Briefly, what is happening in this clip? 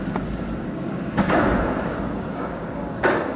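Steady car road hum heard from inside the cabin.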